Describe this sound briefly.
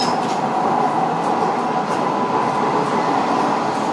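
Docklands Light Railway train running, heard from inside the carriage: a steady rumble with a constant humming tone and a few short clicks from the wheels and track.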